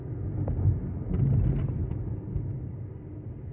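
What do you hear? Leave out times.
A car driving on city streets, heard from inside.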